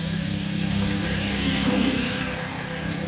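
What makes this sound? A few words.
engine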